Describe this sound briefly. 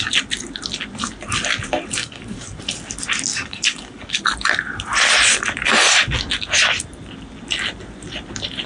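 Close-miked eating sounds: a person chewing, smacking and crunching mouthfuls of curry, rice and greens eaten by hand, in dense irregular clicks.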